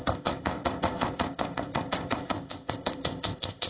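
Rapid, even tapping on a thin plastic cutting board sprinkled with magnetite sand, about six to seven taps a second. The tapping jostles the grains so they settle along the magnetic field lines between the magnets.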